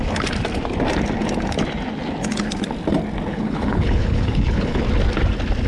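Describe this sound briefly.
Mountain bike descending a dusty, rocky downhill trail: tyres on dirt and loose stones, the bike rattling with many sharp clicks and knocks, and wind buffeting the microphone as a low rumble.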